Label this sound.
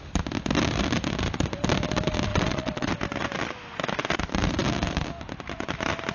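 fireworks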